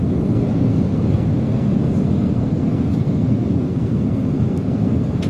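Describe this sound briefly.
Steady low roar of an airliner cabin in flight, unchanging throughout.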